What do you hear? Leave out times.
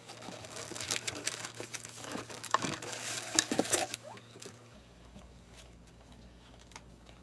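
Cardboard and plastic packaging crinkling and rustling, with scattered small clicks and knocks, as a radio-controlled buggy is pulled out of its shipping box.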